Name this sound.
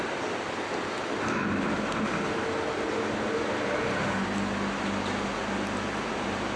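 background noise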